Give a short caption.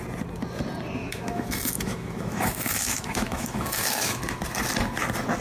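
Clear packing tape being picked at and peeled off a cardboard box.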